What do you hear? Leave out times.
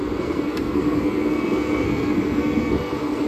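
Rear-loader garbage truck running with its hydraulics working the container tipper as a metal container is lifted and emptied into the hopper.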